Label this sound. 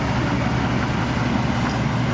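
diesel locomotive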